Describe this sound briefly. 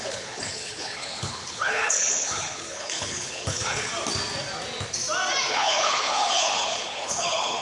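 Basketball dribbling and bouncing on a gym floor during a youth game, with squeaks and thuds of play, under spectators' chatter and shouts that echo in a large hall.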